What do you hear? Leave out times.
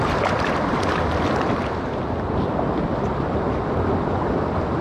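Rushing mountain creek: a steady noise of running water.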